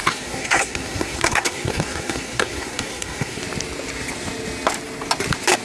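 Wooden beehive frames and honey super boxes knocking and clacking as frames are handled and set into a super, about a dozen sharp knocks at irregular intervals over a steady hum.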